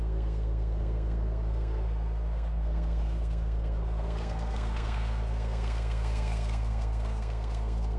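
Boat engine running steadily at an unchanging speed, a loud, even low drone.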